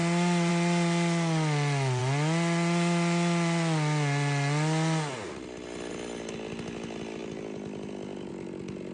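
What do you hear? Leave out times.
92cc Farmertec G660 two-stroke chainsaw on a chainsaw mill, ripping lengthwise through a thick cherry slab at full throttle.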